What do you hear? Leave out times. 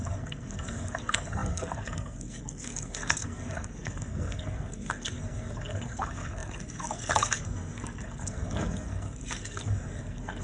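Brown rice being washed by hand in a pot of water in a stainless steel sink: water sloshing and splashing unevenly as the grains are stirred and rubbed.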